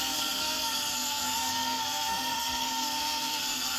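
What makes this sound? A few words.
drone motors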